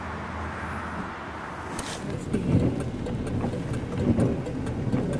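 Steady cabin noise of a running car heard from inside. From about one and a half seconds in there are scattered clicks and rustles, with faint muffled voices under them.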